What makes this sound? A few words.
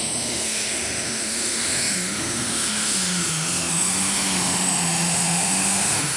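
tractor engine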